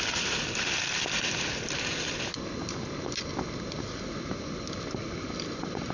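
Jetboil gas stove burner hissing steadily under a steaming pot, with scattered light clicks and taps as a utensil stirs pasta in the metal pot. The hiss is a little stronger in the first second or so.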